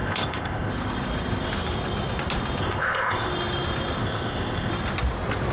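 Steady street traffic noise with a vehicle horn honking briefly about halfway through, and a few sharp knocks.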